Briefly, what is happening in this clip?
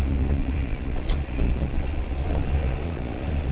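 Car driving on a road.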